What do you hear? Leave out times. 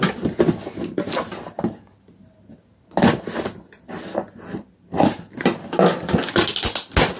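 Tape and a plastic tamper seal being ripped off a cardboard shipping box, and the box cut open with scissors and handled: irregular crackling, tearing and scraping with sharp rips.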